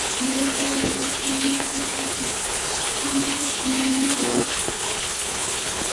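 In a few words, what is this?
shower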